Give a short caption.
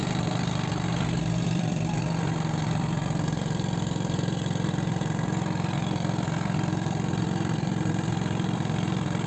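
A small engine running steadily at one speed for the whole stretch, a loud even drone with only slight shifts in pitch.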